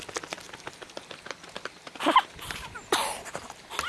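Footsteps on bare rock and scrub: a quick, irregular run of small scuffs and crunches as people walk. A voice counts "three" about two seconds in and "two" near the end.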